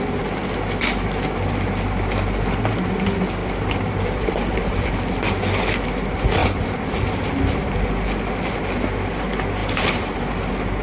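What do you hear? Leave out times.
Metallic foil gift wrap crinkling and tearing as it is pulled off by hand, with paper and cardboard packaging rustling, in irregular sharp crackles over a steady low background hum.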